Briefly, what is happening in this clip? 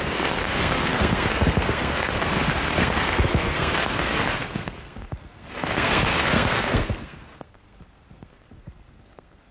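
Dense crackling, hissing noise like heavy rain.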